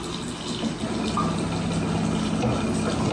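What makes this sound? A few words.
running water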